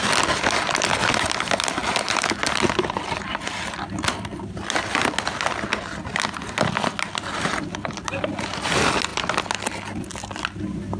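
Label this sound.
chip bag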